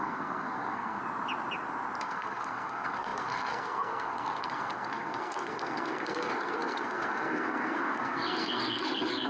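Bird chirping: a couple of short high chirps, then near the end a quick run of about seven falling high notes, over a steady outdoor hiss.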